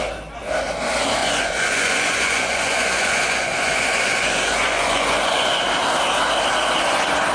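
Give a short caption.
Handheld electric hair dryer blowing a steady rush of air over a puppy's coat.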